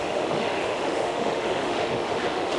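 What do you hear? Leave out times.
Steady running noise of an R68 subway car heard from inside the car as it travels between stations, with a few faint clicks from the wheels on the rails.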